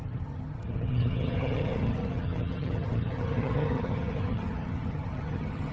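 An engine's steady drone, growing louder about a second in and peaking near the middle, like a passing motor vehicle or boat. A short knock comes just at the start.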